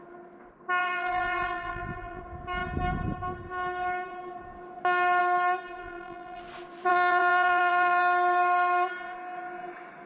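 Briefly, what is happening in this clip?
Train horn sounding several blasts on one steady pitch.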